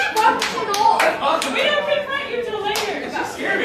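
A handful of scattered hand claps, irregular rather than in a rhythm, most of them in the first second and a half and one more about three seconds in, over people talking.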